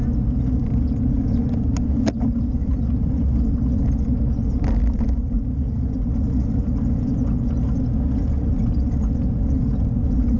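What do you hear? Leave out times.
Steady low rumble of wind buffeting the camera microphone on a moving bicycle, mixed with the tyres rolling over a rough asphalt path.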